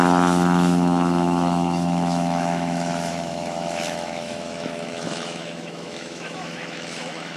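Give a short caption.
A propeller airplane's engine passing along the runway.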